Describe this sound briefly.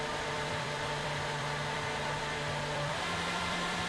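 Countertop blender motor running steadily, blending a green smoothie of greens, fruit and water.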